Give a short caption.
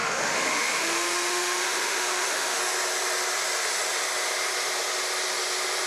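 DeWalt DW872 slow-speed metal-cutting chop saw switched on with a click.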